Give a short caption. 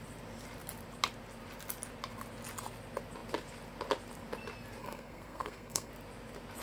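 Close-up chewing and biting of a mouthful of rice with crunchy fried anchovies: irregular faint crunches, clicks and smacks, over a faint steady hum.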